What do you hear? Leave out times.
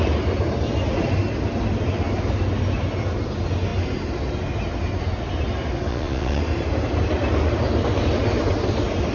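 Double-stack intermodal container well cars of a long freight train rolling past at speed: steady, loud wheel-and-rail noise that swells a little now and then.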